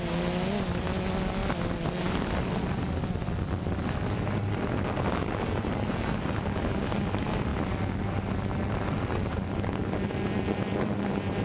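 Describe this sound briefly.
DJI Phantom 2 quadcopter's motors and propellers buzzing steadily, recorded by the GoPro on board.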